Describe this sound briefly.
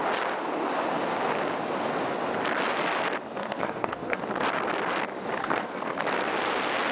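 Wind rushing over the microphone of a moving scooter, with the scooter running at speed underneath it. The noise is steady, with a few brief dips.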